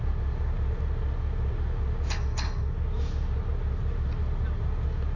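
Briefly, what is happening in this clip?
Heavy truck engine idling steadily close by, a loud, even low drone with a fast regular pulse.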